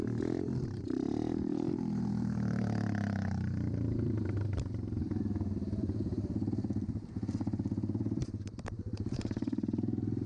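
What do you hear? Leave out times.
Apollo RFZ 125 pit bike's single-cylinder four-stroke engine running under way, its note rising and falling again and again as the throttle is worked.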